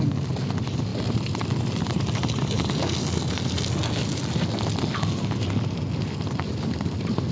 On the massive embankment protecting the polder, sound of two flags swaying into the wind.